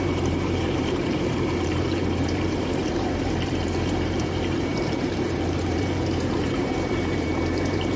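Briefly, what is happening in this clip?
Steady rush of running water in a fish-rearing tank, over a low steady hum.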